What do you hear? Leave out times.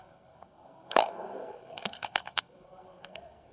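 Handling noise from fingers working the pleats of a used paper oil-filter element.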